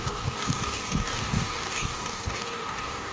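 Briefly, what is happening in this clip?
Solar panel cleaning robot running with a steady high whine, under irregular low buffeting of wind on the microphone.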